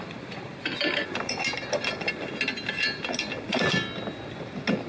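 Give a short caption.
Irregular metal clicks and clinks as a four-tooth steel blade, its cup washer and a locking rod are handled and fitted onto a brush cutter's gear head. A few of the clinks ring briefly.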